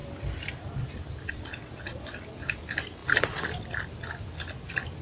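A dog eating from a bowl: faint, irregular chewing and clicking that grows busier from about one and a half seconds in.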